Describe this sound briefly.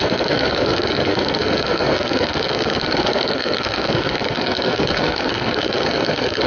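Buell 1125R sport bike riding at speed on a winding road.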